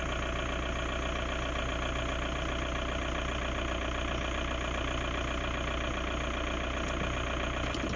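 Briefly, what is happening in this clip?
2002 Volkswagen Jetta TDI's 1.9-litre four-cylinder turbodiesel idling.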